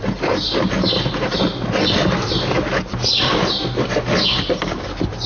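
Cabin air filter being worked into its plastic housing by hand: plastic clicks, knocks and scraping. Short high falling chirps repeat about twice a second throughout.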